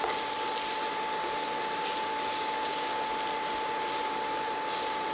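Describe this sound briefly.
Copper Chef induction cooktop running under a pan, a steady whine over its fan noise.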